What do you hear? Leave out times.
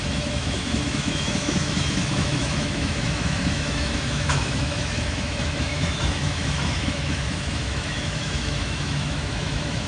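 A train passing close by: railroad cars rolling over the rails in a steady rumble.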